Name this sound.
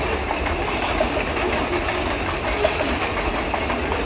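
freight train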